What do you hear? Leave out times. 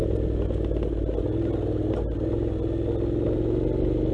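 Honda NC700's parallel-twin engine running under way, its pitch climbing in short stretches with the throttle, over a steady clatter of knocks from riding a rough dirt track.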